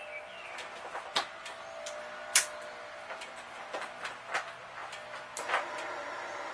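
A faint steady hum with a handful of sharp clicks and taps scattered through it, the loudest about two seconds in.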